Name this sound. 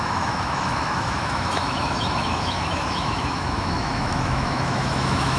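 car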